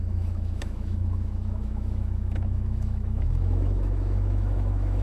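Fishing boat's outboard motor running as the boat travels across the water, with wind and water rushing past. About two-thirds of the way through, the engine note changes and grows a little louder.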